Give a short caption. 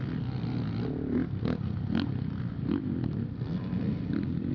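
Motocross bike engines racing on a dirt track, revving up and down continuously as the riders accelerate and shift, with a few sharp ticks here and there.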